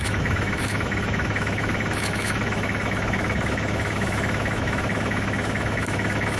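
Safari vehicle engine idling with a steady low hum, with a few faint clicks.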